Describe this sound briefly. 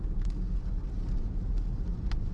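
Inside a car's cabin while driving on a wet road in rain: steady low road and engine rumble with tyre hiss, and scattered sharp taps from time to time.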